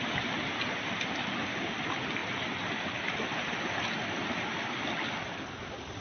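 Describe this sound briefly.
Mountain stream rushing and splashing over rocks, a steady roar of water.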